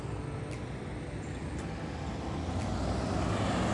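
Road traffic rumble, with a motor vehicle approaching and passing close by: its engine and tyre noise grow steadily louder over the last second and a half.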